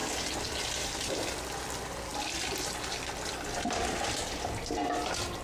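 Broth and pieces of cooked beef hoof poured from a pot into a large aluminium stockpot of soup: a steady pouring splash, with two heavier splashes about three and a half and four and a half seconds in.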